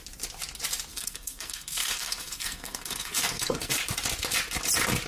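Foil booster-pack wrapper crinkling and being torn open by hand: a dense run of crackles, loudest about one and a half seconds in and again near the end.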